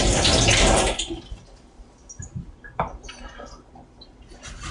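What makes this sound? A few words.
water tap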